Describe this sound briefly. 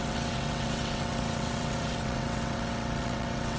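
Pressure washer running steadily, with the hiss of its water jet spraying against brick.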